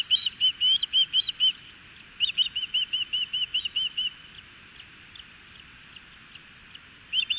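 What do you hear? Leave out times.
Osprey calling.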